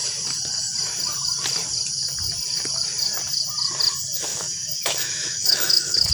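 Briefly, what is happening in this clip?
Steady high-pitched insect chorus.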